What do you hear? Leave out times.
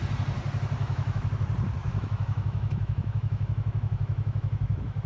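An engine idling close by: a steady low throb of quick, even pulses.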